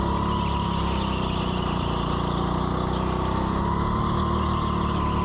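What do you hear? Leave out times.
Indoor rental go-kart heard from onboard, its motor running hard with a whine that rises and falls as it speeds up and slows through the corners, over the hiss of the tyres on the slippery floor.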